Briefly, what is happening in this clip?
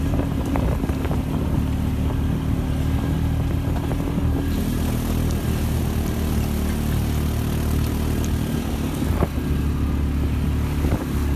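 ATV engine running steadily while riding a rough gravel forest track, heard from the rider's seat, with frequent knocks and rattles from the bumps.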